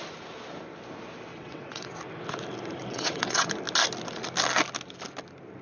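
Foil trading-card pack wrapper being handled and crinkled, a flurry of sharp crackles between about one and a half and five and a half seconds in.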